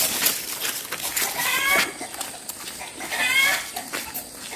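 Chickens calling in two short bouts of repeated high squawks, about two seconds in and again around three and a half seconds.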